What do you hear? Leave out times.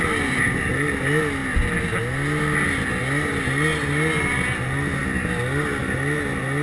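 Ski-Doo Summit XP 800 two-stroke snowmobile engine revving up and down while the sled is ridden through deep snow.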